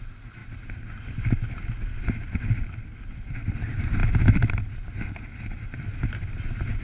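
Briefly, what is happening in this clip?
Wind buffeting the camera's microphone during a ski descent, with skis hissing over the snow.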